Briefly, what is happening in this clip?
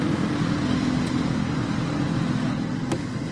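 Road traffic.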